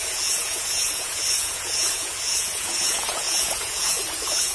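Insects chirping in a steady pulsing rhythm, about two pulses a second, over the even rush of a flowing stream.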